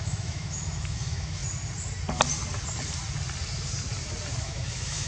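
Outdoor ambience: a steady low rumble, a short high chirp repeating about every half second, and one sharp click about halfway through.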